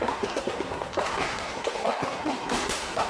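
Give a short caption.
Two dancers' tap shoes striking a plywood board in rapid, uneven runs of sharp taps.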